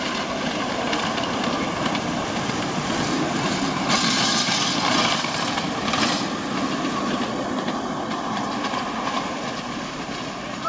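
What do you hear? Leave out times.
5-inch gauge live-steam miniature locomotive running past, hissing steam. It grows louder as it comes close.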